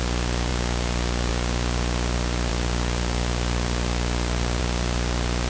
VHS VCR hum A
VHS Hum made in audacity when playing around with frequencies
80s, tape, vcr, vhs